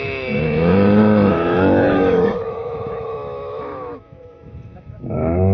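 A dromedary camel calling: one long call that wavers in pitch and stops about four seconds in, then after a short pause a second call begins near the end.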